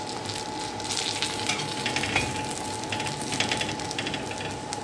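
A butter-fried dabeli bun sizzling steadily on a flat iron tawa, with small crackles through the sizzle.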